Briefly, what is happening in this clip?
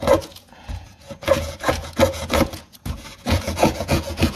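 A blunt restored steel knife sawing down the corner of a corrugated cardboard box: quick back-and-forth rasping strokes.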